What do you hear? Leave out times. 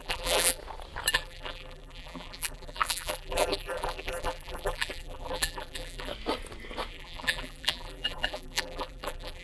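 Close-miked eating sounds: crunchy bites and wet chewing of fried chicken and sauced glass noodles, with a few louder noodle slurps and chopsticks tapping against the glass bowl.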